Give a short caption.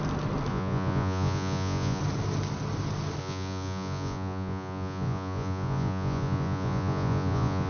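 Batter and toppings sizzling on a hot flat dosa griddle over a steady low hum.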